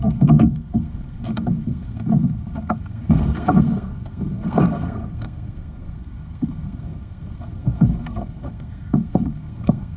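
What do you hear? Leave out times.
Water lapping against a plastic Hobie kayak hull as an angler plays and nets a hooked Columbia River spring Chinook salmon. Scattered knocks and clatter from the rod and landing net come through it.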